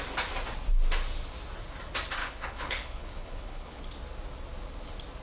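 Light clicks and taps of a trading card being handled, with one sharp knock about half a second in and a few quick clicks a second or so later.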